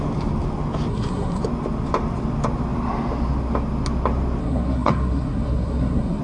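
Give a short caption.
Scattered light clicks and rattles of capacitor leads and spade terminals being handled in an air-conditioner condenser's control panel.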